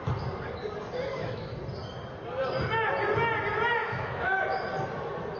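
A basketball bouncing on a hardwood gym floor, a series of irregular low thuds, with spectators' voices echoing in the gym.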